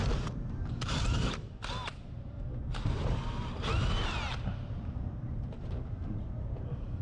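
Power drill run in five short trigger bursts over about five seconds, its whine rising and falling in pitch with each burst, drilling into the wall to mount the sign bracket.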